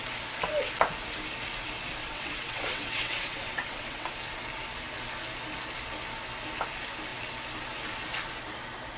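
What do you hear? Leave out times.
Ground meat sizzling as it fries in a nonstick skillet, stirred and broken up with a plastic slotted spatula.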